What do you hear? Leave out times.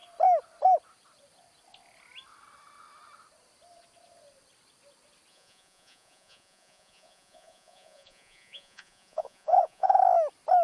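Spotted dove cooing its double-voiced call (giọng đôi): four phrases, each a run of several quick coos. It is a caged decoy bird calling to lure wild doves.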